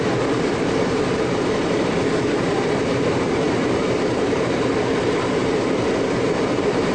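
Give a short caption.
Cercanías Madrid electric commuter train running, heard from inside the carriage: a steady rumble of wheels on rail with motor hum.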